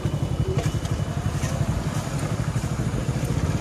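Motorcycle engine idling with a steady, rapid putter.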